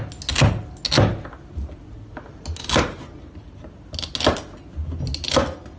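Kitchen knife chopping celery on a plastic cutting board: sharp knocks of the blade hitting the board, three in quick succession about half a second apart, then a few more spaced single strikes.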